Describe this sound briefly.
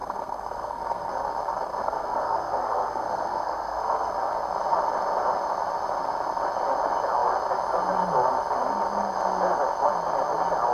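Weather radio receiver hissing with static on a weak signal.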